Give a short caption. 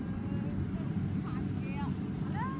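Steady low drone of a Kubota rice combine harvester's engine working in the field, with scattered high chirping calls over it.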